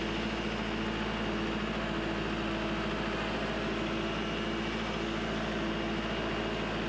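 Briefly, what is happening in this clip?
A steady mechanical hum from an engine or motor running at an even speed, with several held tones at different pitches and no change in loudness.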